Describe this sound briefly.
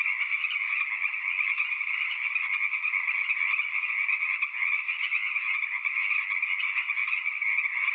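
Tree frogs calling in a dense, unbroken high-pitched chorus that holds steady throughout.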